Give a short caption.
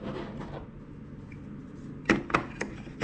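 Hard plastic clicks and knocks of GoPro batteries being handled and pushed into the slots of a FirstPower triple-slot charger.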